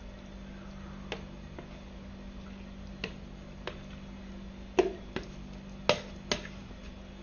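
Coconut-milk mixture being poured from a plastic measuring jug over whole fish in a metal baking tray: faint, with scattered sharp clicks and taps, the loudest about five and six seconds in, over a low steady hum.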